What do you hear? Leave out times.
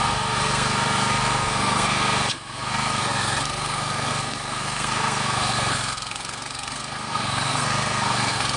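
Small 6-horsepower gasoline engine of a homemade mini excavator running steadily, driving the hydraulic pump as the bucket digs. The level dips briefly a few times.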